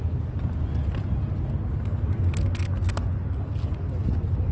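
Outdoor car-show ambience: a steady low rumble with a few short clicks about two and a half to three seconds in.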